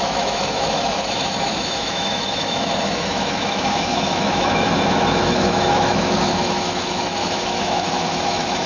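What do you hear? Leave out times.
Planetary abrasive belt tube grinder running steadily, its orbiting A65 Trizac belts grinding and polishing a bent exhaust pipe as it is fed through the machine.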